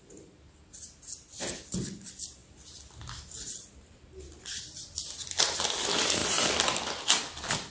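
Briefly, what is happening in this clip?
Baking parchment crinkling and rustling under the hands as it is wrapped around and pressed on a puff pastry roll.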